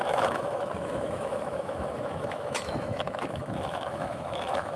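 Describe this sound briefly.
Skateboard wheels rolling over rough concrete, a steady rattling rumble.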